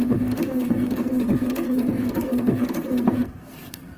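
Bernina sewing machine running steadily as it stitches paraglider line, with a steady hum and the regular tick of the needle, stopping about three and a half seconds in.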